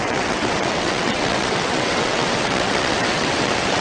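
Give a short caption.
River whitewater and a small waterfall pouring over rocks: loud, steady rushing water.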